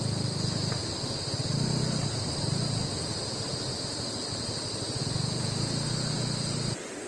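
Motorcycle engine running at low revs, swelling and easing a few times, with a steady high-pitched insect drone and rushing river water behind it. Engine and insects stop abruptly near the end.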